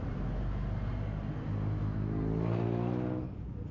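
A motor vehicle's engine passes close by on the street, rising in level and pitch slightly, loudest about three seconds in, then dropping away quickly. Traffic noise runs underneath.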